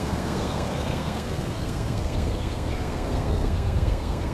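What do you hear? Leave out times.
Wind blowing through trees.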